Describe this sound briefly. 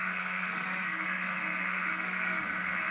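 Stihl battery-powered chainsaw carving a small branch log.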